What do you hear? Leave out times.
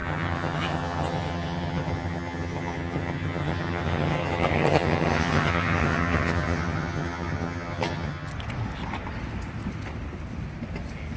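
Street traffic.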